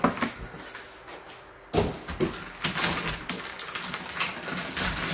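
Cardboard box flaps and plastic packaging being handled while a boxed guitar amp is unpacked. A few light knocks and scrapes come first, then from about two seconds in a dense crinkling and rustling of plastic wrap as the amp is gripped and pulled.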